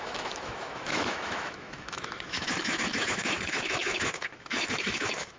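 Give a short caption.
Knife blade scraping along a piece of wood, shaving off curls for tinder in a fast run of short strokes.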